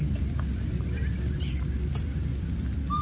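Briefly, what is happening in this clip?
Outdoor ambience.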